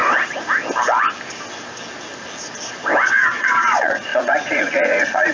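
Single-sideband voice from a BITX40 40-metre ham transceiver's speaker while it is being tuned: the received voices slide up and down in pitch as the tuning moves across them, with a lull of band hiss in the middle.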